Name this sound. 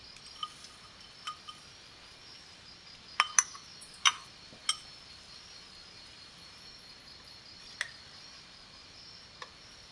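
cooking pan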